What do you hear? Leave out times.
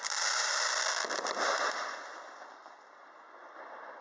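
The Branco, a 108-shot W-shape fireworks compound cake by Evolution Fireworks, firing volley after volley.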